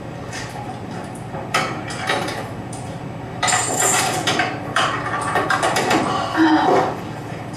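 Clatter and knocks of small hard objects from a student-built Rube Goldberg machine, heard through the classroom's playback speakers: scattered sharp clicks at first, then a dense run of rattling from about halfway through.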